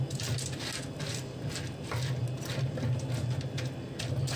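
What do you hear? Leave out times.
Silicone spatula stirring squash seeds, wet with salted water, around a metal pan for roasting.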